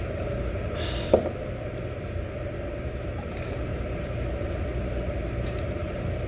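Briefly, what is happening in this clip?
Steady low hum and hiss at a tabletop yakiniku grill, meat and shrimp sizzling on the grate, with a few sharp clicks of utensils.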